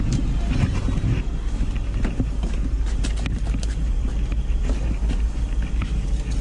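Small boat's motor running with a steady low drone, with scattered clicks and knocks from the landing net and gear being handled.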